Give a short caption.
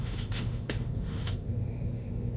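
Foil-tape-covered PVC sign board slid and turned on a tabletop.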